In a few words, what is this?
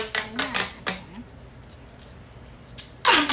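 pop tube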